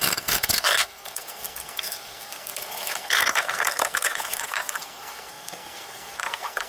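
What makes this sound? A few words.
wire brush drill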